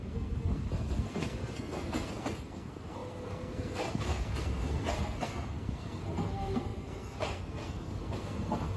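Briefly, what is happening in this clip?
Ex-JNR passenger coach rolling slowly out of a station on a Thai line, heard at its open doorway.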